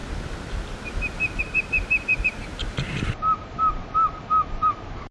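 Osprey calling: a fast series of about eight sharp, upward-hooked whistled chirps, then after a cut a slower series of five lower chirps, over a low rumble. These are the alarm calls of an adult whose nest is being disturbed.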